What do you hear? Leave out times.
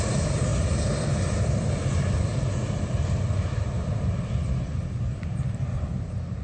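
BAe 146 jet airliner running its four turbofan engines at high power, a loud roar with a high whine that falls in pitch as the aircraft passes.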